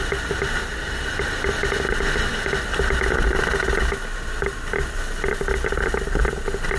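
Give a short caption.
Dense, irregular rattling and clicking from a motorcycle-mounted action camera shaken over a bumpy dirt track, with a low rumble underneath.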